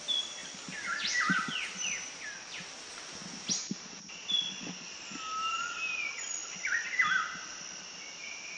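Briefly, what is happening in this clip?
Wild birds chirping and whistling, many short rising and falling calls one after another, over a steady high insect hum.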